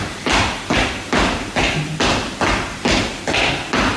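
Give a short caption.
Footsteps of people marching in place on a hard floor.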